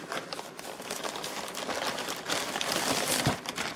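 A sealed clear plastic toy bag crinkling and rustling as it is handled, a dense run of small crackles.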